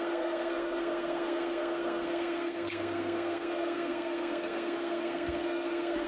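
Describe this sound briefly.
Steady electrical hum from a home-built microwave-transformer spot welder standing powered on, with a few short faint clicks as the copper electrodes are set on a nickel strip over a battery cell.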